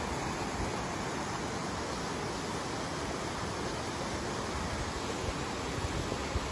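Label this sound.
river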